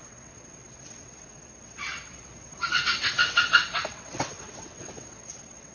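Rooster clucking: a short call, then a quick run of about eight clucks over roughly a second, followed by a single knock. A steady high whine runs underneath.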